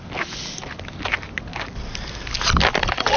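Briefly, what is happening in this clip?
Footsteps on an icy path, with scattered small clicks.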